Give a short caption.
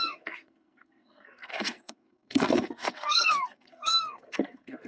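Kittens mewing: about four short, high-pitched meows.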